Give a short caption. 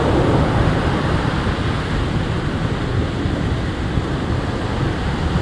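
Wind buffeting the microphone: a steady rushing noise, heaviest in the low end, swelling and easing slightly.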